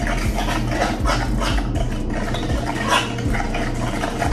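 A utensil scraping and stirring eggs in a frying pan, broken by several short, muffled coughs into an arm, the loudest about three seconds in, set off by a heavy dose of black pepper.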